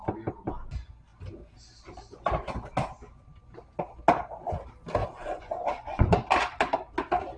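A spoon scraping and knocking against single-serve microwave cups of mac and cheese and plastic divided plates as the food is served out, in a string of short clicks and taps. Voices talk in the background.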